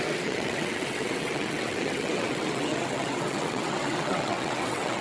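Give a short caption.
Water rushing steadily through the open sluices of a canal lock gate as the lock chamber fills.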